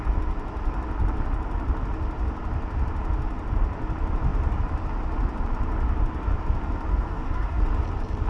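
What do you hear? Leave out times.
Wind buffeting the microphone and road noise while riding an electric scooter.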